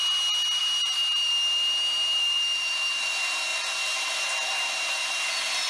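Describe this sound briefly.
Power drill running a number 13 bit into a Honda CT90's pressed-steel frame.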